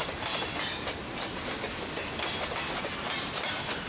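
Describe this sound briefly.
Freight train's hopper and box cars rolling past: a steady, loud rumble of steel wheels on rail.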